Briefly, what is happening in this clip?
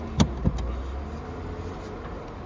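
Off-road vehicle's engine running low and steady as it creeps down a bumpy trail.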